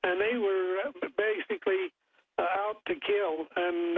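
A man speaking over a telephone line, the voice narrow and cut off at the top, with short pauses between phrases.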